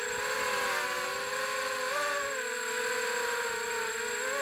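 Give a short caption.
Electric motors and propellers of an FPV drone whining steadily in flight, heard through its onboard camera, the pitch wavering up and down a little.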